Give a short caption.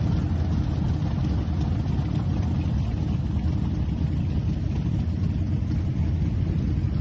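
Several Harley-Davidson V-twin motorcycles idling together, a steady low engine sound.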